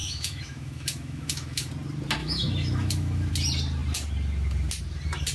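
Small pruning scissors snipping twigs of a Fukien tea (Carmona retusa) bonsai: sharp clicks at an uneven pace, roughly one every half second, over a low steady rumble. The sound cuts off abruptly near the end.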